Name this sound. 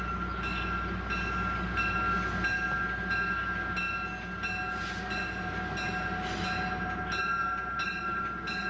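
locomotive bell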